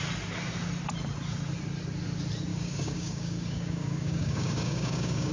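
Steady low rumble of a running motor vehicle, with one sharp click about a second in, growing a little louder near the end.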